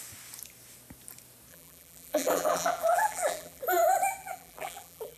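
A young child's high-pitched voice making wordless squeals and whines in two bursts with a gliding pitch, starting a little over two seconds in, followed by a brief smaller sound near the end.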